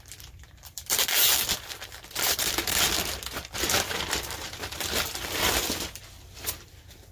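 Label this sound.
plastic bag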